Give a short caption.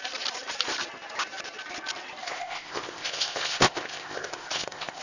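Scissors snipping through brown kraft paper, with the paper rustling and crinkling as it is handled, and a few sharp knocks from tools set down on the board.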